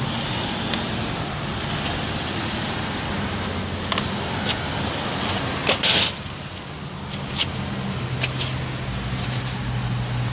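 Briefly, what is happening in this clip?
A motor vehicle engine running steadily close by.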